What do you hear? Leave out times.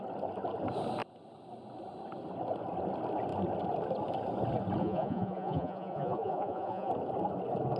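Muffled underwater sound picked up by a camera in its housing: a continuous low rushing and gurgling of water, with scuba divers' exhaust bubbles.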